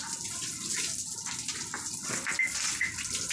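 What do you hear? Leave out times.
Water spraying from a hose onto cattle and splashing on the wet floor.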